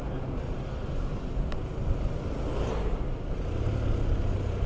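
Small two-wheeler engine running at road speed, under a low wind rumble on the handlebar-mounted microphone. A steadier, deeper drone comes in from about three and a half seconds in.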